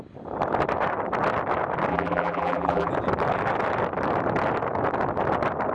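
Wind blowing over an exposed hilltop and across the microphone: a steady noisy rush with crackling buffets. It sets in about half a second in.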